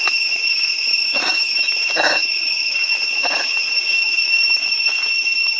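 Steady, high-pitched insect drone holding an even pitch, with three brief, lower animal calls about one and a half, two and a half and nearly three and a half seconds in.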